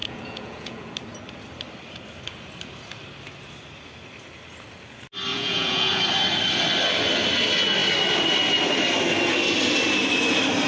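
Jet airliner noise in two parts joined by an abrupt cut: first the engines of a Garuda Indonesia Airbus A330 fading slowly as it climbs away, then, about five and a half seconds in, the louder takeoff climb of a Batik Air Airbus A320-214, a deep engine rumble with a high fan whine slowly falling in pitch.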